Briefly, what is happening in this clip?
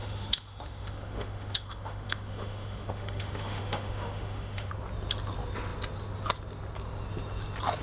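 Close-miked chewing and lip-smacking of two people eating cooked leafy greens (saag) and rice by hand, with many small wet clicks and smacks, over a steady low hum.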